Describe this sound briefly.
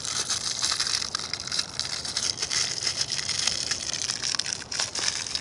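Crinkling and crackling of a small clear plastic bag being pulled and torn open by hand, with many sharp crackles.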